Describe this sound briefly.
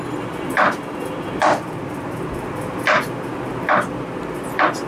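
Kitchen knife chopping through soft palmyra palm fruit (ice apple) kernels and knocking on a wooden cutting board.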